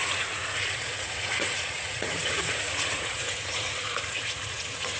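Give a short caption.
Chicken pieces and spice masala sizzling in hot oil in a metal pot, stirred with a metal ladle that scrapes and clicks against the pot now and then. This is the masala being fried (bhuna) with the chicken.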